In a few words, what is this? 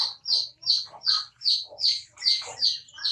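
bird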